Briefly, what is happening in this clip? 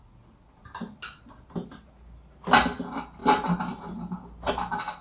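Stainless-steel pressure cooker lid being twisted loose and worked off the pot after the steam has been released: a string of sharp metal clicks.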